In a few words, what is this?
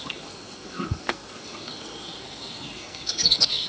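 bird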